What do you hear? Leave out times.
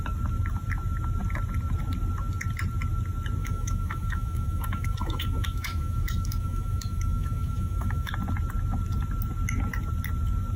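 Kitten suckling milk from a bottle nipple: faint, irregular wet sucking and smacking clicks.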